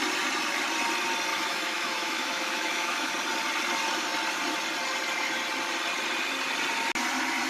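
Electric meat grinder running steadily under load as it minces raw fish fillets with fried onion, with a momentary break about six and a half seconds in.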